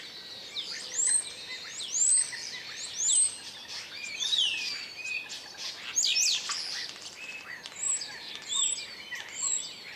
Soundscapes > Nature
Forest atmosphere 011(localization Poland)
birdsong, natural, soundscape, forest, rural, wild, atmosphere, outdoor, Poland, peaceful, nature, environmental, calm, birds, field-recording, ambience, ambient, background, European-forest